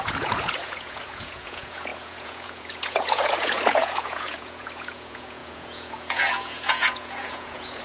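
Kayak paddle strokes in shallow water: the blade dipping and pulling with splashing and dripping, twice. Two short knocks follow a little after the middle.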